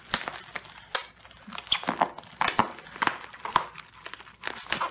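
Large-bubble plastic bubble wrap crinkling and crackling in irregular bursts as it is folded down and pressed by hand.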